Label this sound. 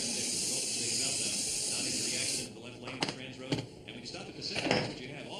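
aerosol can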